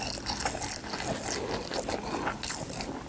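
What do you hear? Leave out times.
Close-miked chewing of dry gamtae seaweed sheets: a dense, irregular crunching and crackling of crisp bites and mastication that goes on without a break.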